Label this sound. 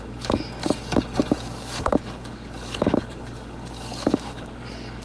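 spatula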